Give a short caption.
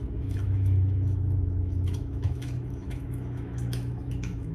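Close-up chewing and biting of a soft kimchi pork bun, with many small wet mouth clicks, over a steady low background hum.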